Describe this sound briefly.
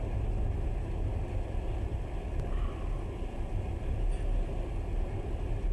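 Steady low rumble of a moving passenger train, heard from inside the carriage.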